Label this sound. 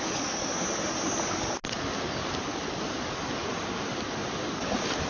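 insect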